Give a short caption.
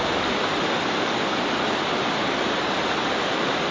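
Fast creek water rushing over rocks and riffles, a steady hiss of white water.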